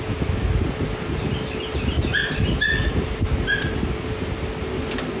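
A run of short, high, falling chirps or squeaks from small animals, several notes spread over about two seconds near the middle, over faint rustling and a steady low hum.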